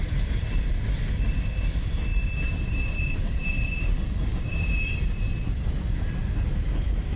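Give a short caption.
Freight train cars rolling past, a steady heavy rumble of wheels on rail.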